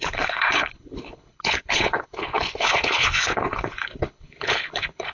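Hands handling a ring-bound cash budget binder: crinkly rustling of its plastic envelope pages and paper, with small clicks and taps, in irregular bursts.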